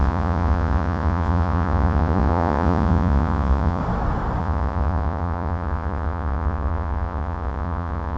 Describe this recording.
Stood facing West and Team Valley. Distance sound of traffic from valley and A1. Cars, buses and lorries driving past behind on Saltwell Road. Recorded on Sony PCM-M10.